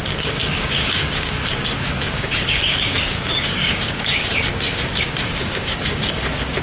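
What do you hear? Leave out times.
Guinea pig chewing blades of para grass: a rapid, continuous run of small crisp crunches.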